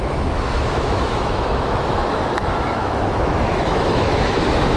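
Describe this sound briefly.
Ocean surf breaking and washing up the beach, with wind rumbling on the microphone.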